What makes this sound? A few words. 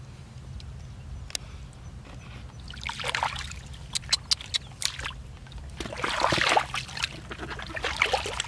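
water splashing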